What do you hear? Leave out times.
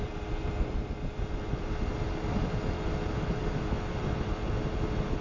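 Simson 50 cc single-cylinder two-stroke moped engine running under way at a steady, held pitch, over a dense low rumble.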